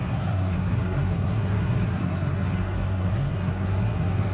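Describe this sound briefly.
Fendt Favorit 611 LSA tractor's six-cylinder diesel engine running steadily under load while pulling a seed drill, heard from inside the cab.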